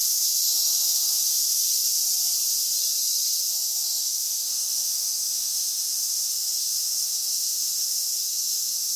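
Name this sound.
insects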